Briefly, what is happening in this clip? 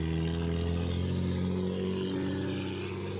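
An engine passing close by.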